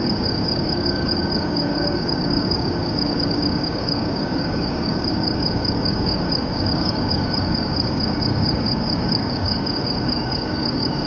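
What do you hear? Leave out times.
Insects chirping in a steady, fast-pulsing high trill, with the low rumble of a taxiing Boeing 747-400F's jet engines underneath.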